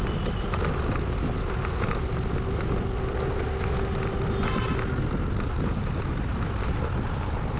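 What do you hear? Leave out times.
Wind buffeting a microphone on a moving scooter, with steady road and engine noise heavy at the low end.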